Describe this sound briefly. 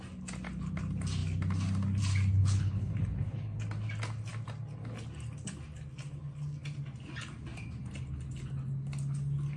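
Close-up chewing and biting of grilled pork rib meat: wet mouth clicks and smacks throughout. A low droning hum sits underneath.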